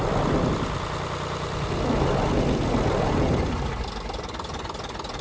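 An engine running roughly, with a fast, uneven pulse.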